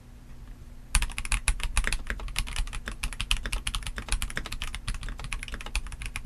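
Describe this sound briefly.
Typing on a stock Keychron C3 Pro mechanical keyboard: unlubricated tactile Keychron Brown switches on a steel plate, under double-shot ABS OEM-profile keycaps.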